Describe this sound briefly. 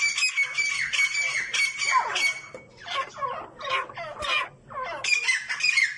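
Partridges (teetar) calling in fast, harsh, squawking chatter.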